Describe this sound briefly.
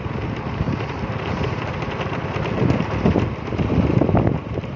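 Wind buffeting the microphone of a moving vehicle, with road and vehicle noise underneath: a steady rushing noise that swells and dips in gusts.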